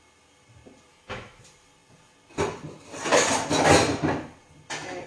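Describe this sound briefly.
Kitchen clatter of pots, pans and utensils being handled.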